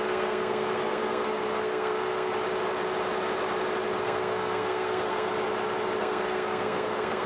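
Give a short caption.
Clausing Kondia CNC knee mill's spindle and end mill cutting a metal test block: a steady, even machine tone that holds one pitch.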